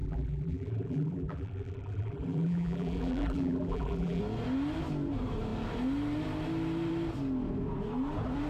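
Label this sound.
car engine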